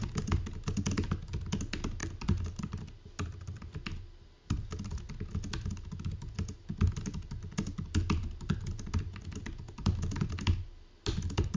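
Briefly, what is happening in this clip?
Typing on the Dell KM7120W wireless keyboard.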